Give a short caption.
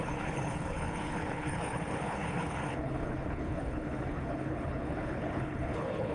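Airbus A400M Atlas turboprop transport running on the ground: a loud, steady engine and propeller noise with a constant low hum and a faint high whine, its tone shifting abruptly a few times.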